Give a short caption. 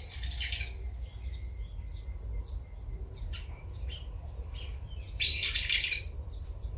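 Small songbirds chirping and calling: a steady run of short high chirps.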